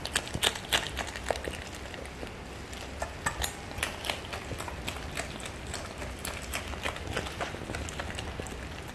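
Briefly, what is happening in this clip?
Fennec fox chewing and crunching superworms and carrot slices from a stainless-steel bowl: faint, irregular small clicks and crunches.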